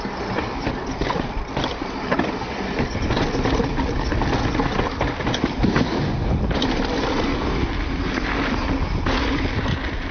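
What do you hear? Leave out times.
Transition Sentinel mountain bike riding down a trail: a steady rush of wind and tyre noise, with frequent knocks and rattles from the bike over rough ground.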